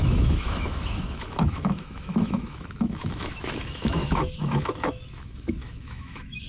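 Irregular hollow knocks and thuds on a kayak, as gear and paddle are handled aboard, with birds chirping near the end.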